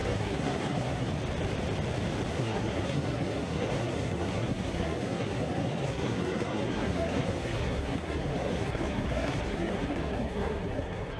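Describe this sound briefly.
Loud, steady wind rush on the microphone of a KTM 790 Duke motorcycle ridden flat out at about 225 km/h on a top-speed run.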